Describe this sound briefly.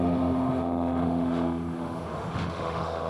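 Aircraft engines passing overhead in a run of cut-together clips.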